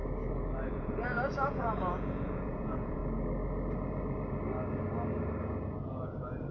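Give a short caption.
Inside a moving city bus: the steady drone of the bus's engine and drivetrain with road noise.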